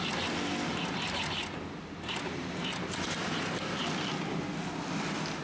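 Twin-needle post-bed industrial sewing machine running, stitching thick thread through heavy leather, with a brief pause about one and a half seconds in.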